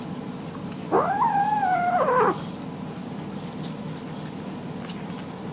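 A kitten gives one long meow about half a second in while eating from its food bowl. The meow rises sharply, holds level for about a second, then falls away.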